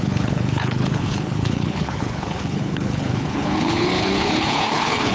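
A motor vehicle's engine running, then a vehicle passing about three and a half seconds in: it gets louder with its engine pitch rising and then falling away. A few faint sharp clicks are heard in the first half.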